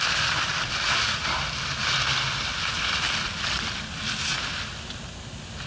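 Blackberry leaves and canes rustling as a hand pushes in among them, a steady noisy hiss with a few faint ticks.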